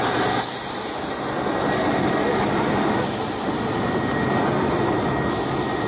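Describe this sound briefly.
Class 150 Sprinter diesel multiple unit on the move: the steady drone of its underfloor diesel engine with wheels running on the rails.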